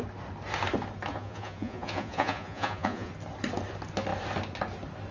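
Flat ribbon power-supply cables handled and flexed by hand: irregular rustling and light clicks of the cables and their plastic connectors, with one sharper knock near the end, over a steady low hum.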